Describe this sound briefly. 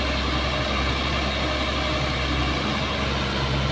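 Heavy diesel engines running steadily at low revs: a dump truck idling while it waits to be loaded, with a Kobelco hydraulic excavator running behind it.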